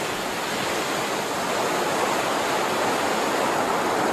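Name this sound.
ocean waves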